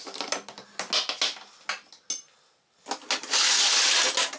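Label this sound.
power tool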